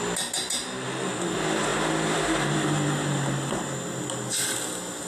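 Kitchen utensil sounds: a quick run of sharp clinks about half a second in as seasoning is spooned into the pot, then a wooden spoon stirring fish broth in a stainless steel saucepan, knocking against the pan several times.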